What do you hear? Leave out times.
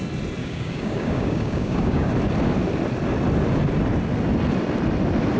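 Strong wind buffeting the microphone with a loud, low rumble.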